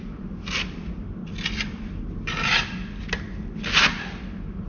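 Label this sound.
trowel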